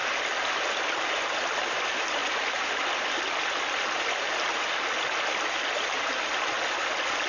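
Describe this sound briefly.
Shallow stream flowing over rocks, a steady even rush of running water with a light babble.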